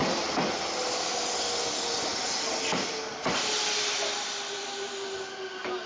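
Odakyu commuter electric train running past and away. A few sharp wheel clacks ring out over a rushing noise, and the motor whine slides slowly lower as the train fades.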